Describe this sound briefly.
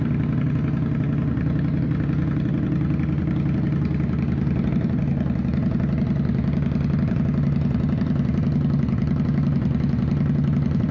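2018 Indian Scout Bobber's liquid-cooled V-twin engine idling steadily in neutral just after being started.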